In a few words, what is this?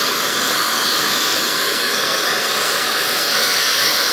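torch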